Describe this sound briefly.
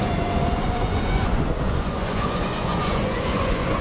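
Electric go-kart motor whining, its pitch gliding up as the kart speeds up and down as it slows, over and over, above a steady low rumble.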